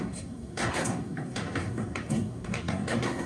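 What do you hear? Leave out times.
Metal ring cake pan being pulled forward over a wire oven rack.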